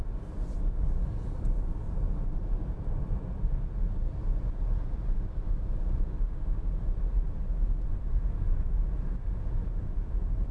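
Car driving at highway speed, heard from inside the cabin: a steady low rumble of tyre, road and engine noise.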